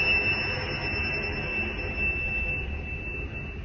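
Solo cello sustaining a very soft, high, thin note that fades away about three seconds in, leaving the room's low hum.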